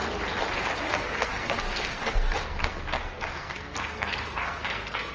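Audience applauding with dense clapping, dying down near the end.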